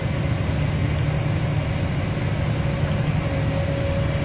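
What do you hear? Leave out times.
John Deere tractor running steadily under load, heard from inside the cab.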